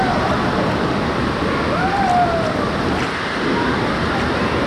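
Wave pool water churning and sloshing against a camera held at the water's surface, a steady rushing wash. Faint distant voices call out in the hall behind it.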